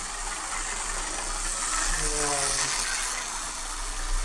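Micro slot cars lapping the track: a steady, high-pitched whir of their tiny electric motors and gears running along the slot.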